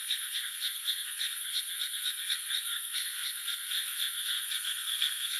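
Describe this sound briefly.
A chorus of many frogs calling together from the rice paddies, their rapid croaks overlapping into a continuous pulsing din.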